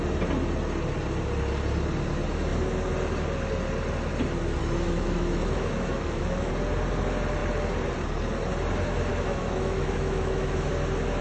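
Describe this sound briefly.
Telehandler's diesel engine running under the operator's seat as the machine works, a steady low rumble with a whine that rises and falls in pitch.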